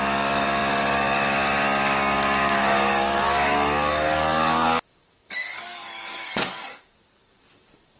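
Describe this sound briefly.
FoodSaver vacuum sealer: light plastic-bag rustling as the bag is set in the machine.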